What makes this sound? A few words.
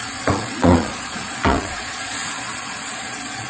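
cat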